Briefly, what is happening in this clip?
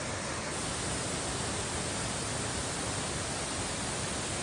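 Waterfall cascading over rock ledges into a pool: a steady, even rush of water.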